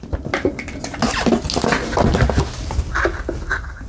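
Cardboard shipping box being handled and repositioned: irregular scraping, rustling and light knocks of cardboard on a cloth-covered table, loudest about two seconds in.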